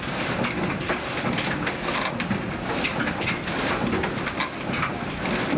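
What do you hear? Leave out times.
Old mill machinery running, its iron gearing turning with a steady, dense clatter over a continuous hiss.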